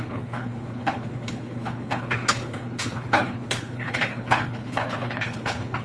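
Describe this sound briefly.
LG Mega Capacity clothes dryer running with a load of stuffed animals: a steady low hum from the drum and motor under a constant irregular patter of clicks and knocks as the load tumbles and drops inside the drum.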